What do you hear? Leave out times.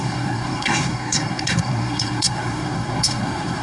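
Eating with a metal spoon.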